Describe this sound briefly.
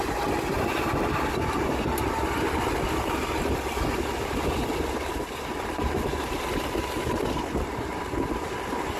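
Road and wind noise of a car driving alongside a freight train led by diesel locomotives.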